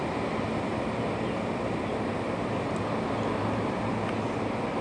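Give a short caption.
Steady, even rumble of distant engine noise with a faint low hum, and a few faint ticks.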